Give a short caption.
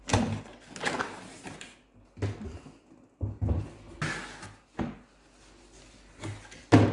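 Product box being unpacked by hand: a series of irregular thumps, knocks and scuffing rustles as the packaging is opened and the contents are handled.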